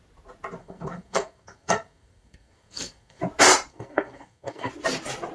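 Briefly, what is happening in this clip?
Particleboard panels of a flat-pack IKEA Brimnes TV stand knocking and scraping as the partly assembled frame is gripped and tipped over.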